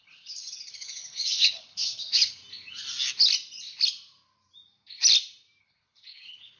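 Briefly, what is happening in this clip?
Javan myna (jalak kebu) calls played as a bird-lure recording.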